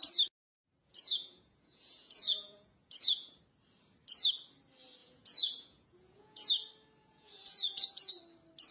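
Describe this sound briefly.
Young yellow white-eyes (kecial kuning) giving the contact calls that fledglings use to call their parents, played as a bird-trapping lure.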